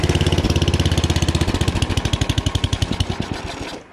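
Yard-Man snowblower's 9 hp small engine running fast and even, then slowing from about halfway, its firing beats spreading apart and getting quieter near the end. It has just been started cold after two years of storage and still needs to warm up.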